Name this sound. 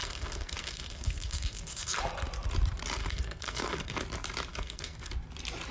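card pack wrapper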